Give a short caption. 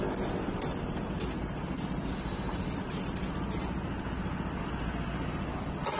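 Steady street traffic noise, with scattered sharp clicks and taps of cooking utensils on the stall's metal trays and griddle.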